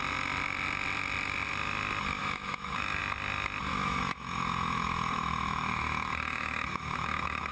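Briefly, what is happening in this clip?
Stock Briggs & Stratton Raptor single-cylinder kart engine running hard under race load, heard onboard, its pitch rising and falling with speed through the turns.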